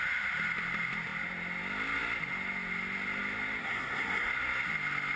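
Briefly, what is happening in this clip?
Yamaha WR450F's single-cylinder four-stroke engine with an Akrapovic exhaust, riding hard on snow. The revs repeatedly climb and drop as the rider works the throttle and gears, over a steady hiss.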